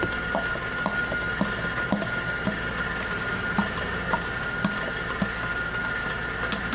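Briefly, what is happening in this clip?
Steady hum of kitchen machinery with a constant high whine, with scattered light clicks and knocks as a steel mixing bowl and utensils are handled.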